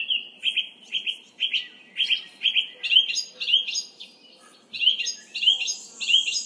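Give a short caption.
Forest birds calling in quick, overlapping series of short chirps.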